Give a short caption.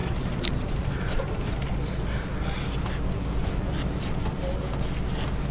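Cloth rag rubbing and wiping along the seams of a metal stack pipe, cleaning them with acetone before sealing. Uneven scuffing with scattered small knocks, over a steady low hum.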